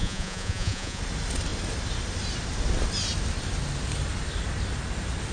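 House sparrows chirping in short, scattered calls, with a few quick falling chirps about two and a half seconds in, over a steady low rumble.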